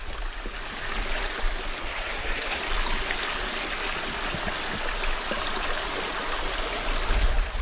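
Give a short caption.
Mountain stream rushing steadily over rocks beside rock pools.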